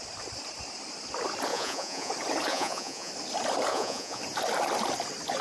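Footsteps wading through a shallow stream, each stride splashing, about one step a second starting a second or so in, over a steady rush of flowing water.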